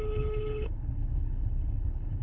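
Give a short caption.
Telephone ringback tone through a phone's speaker.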